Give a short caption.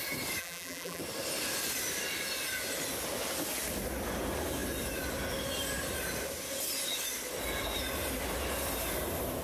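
A freight train of autorack cars passes close by at speed: a steady rolling clatter of steel wheels on rail, with high wavering wheel squeal over it. A deep rumble comes and goes several times.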